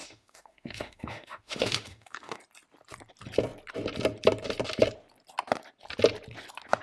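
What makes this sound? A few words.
dog chewing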